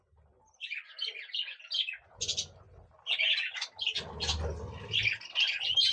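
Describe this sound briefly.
Budgerigars chirping and chattering in short, high, scratchy bursts.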